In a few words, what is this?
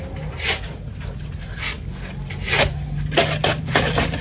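rebar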